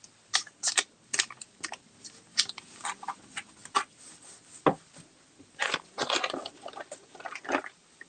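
Glue stick rubbed over an art journal's paper page and paper being handled: faint, scattered scratchy rustles and small ticks, with a longer rustle about five and a half seconds in.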